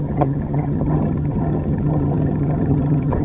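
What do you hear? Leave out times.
Steady rumble of wind buffeting the microphone and road noise from a bicycle riding along a concrete path, with a few light clicks and knocks.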